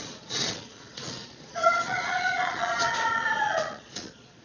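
Snap-off utility knife blade scraping through packing tape on a cardboard carton in a few short strokes. A loud, high, drawn-out call of about two seconds comes in the middle and falls in pitch at its end.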